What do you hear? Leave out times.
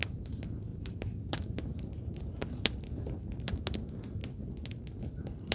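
Irregular crackling, tearing and crinkling of dry material being handled, with many small sharp snaps.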